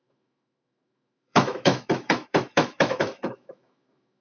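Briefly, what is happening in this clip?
A juicer part being rapped against a hard edge to knock the pulp off: one loud knock.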